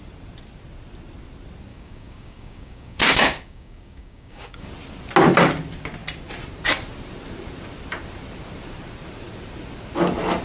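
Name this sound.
nail gun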